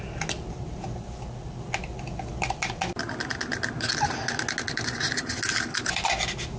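Small paper packet of instant coffee crackling and being tapped as the powder is shaken out into a cup. A few light clicks, then a quick run of them from about two and a half seconds in until near the end.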